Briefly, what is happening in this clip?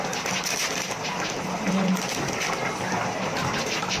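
A pot of menudo, a tomato-based pork stew, boiling hard, with a steady hiss and many small irregular pops from the bubbling sauce.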